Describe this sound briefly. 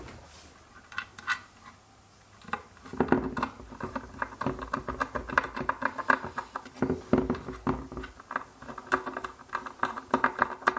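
Screws being turned by hand to fasten a rubber sensor pad into an aluminium hoverboard frame.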